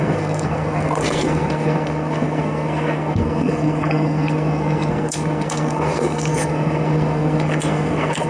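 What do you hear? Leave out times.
Close-up eating sounds of a man chewing and biting on boiled chicken and its soup, with scattered sharp clicks and taps. A steady low hum runs underneath.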